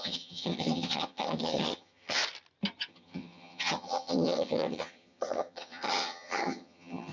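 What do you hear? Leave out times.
Unpacking a Robens Hunter tent stove by hand: cardboard packing rustling and scraping as it is pulled out of the firebox.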